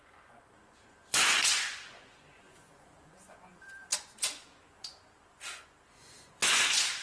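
Two .22 rifle shots about five seconds apart, each echoing briefly around the range. Between them come two quick metallic clicks of the rifle's bolt being worked.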